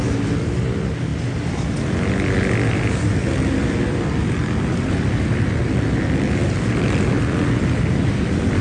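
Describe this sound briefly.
A steady stream of off-road race motorcycles passing one after another, many engines overlapping in a continuous loud din, with single bikes rising and falling in pitch as they accelerate past.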